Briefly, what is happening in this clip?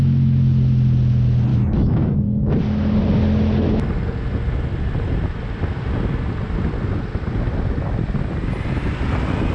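Yamaha motorcycle engine running steadily at road speed with wind rush.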